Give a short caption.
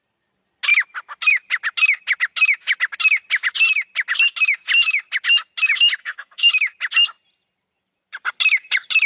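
Female grey francolin calling.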